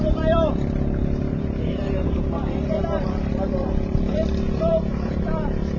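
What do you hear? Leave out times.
Boat engine running steadily with a constant low hum.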